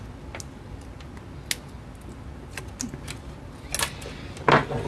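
Hands handling a small ESC board and its wires against a carbon-fibre quadcopter frame on a wooden table. Scattered light clicks, then a few louder knocks and clacks near the end, one sharp knock the loudest.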